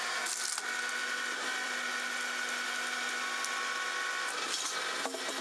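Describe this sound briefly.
Tractor-PTO-driven Balfor A18 C vertical hydraulic log splitter running at 300 PTO rpm.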